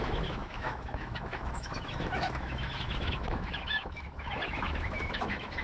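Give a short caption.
Crested wood partridges (roulrouls) foraging in wood-chip litter and a seed tray: steady rustling and scratching with scattered sharp clicks, under many short high chirps.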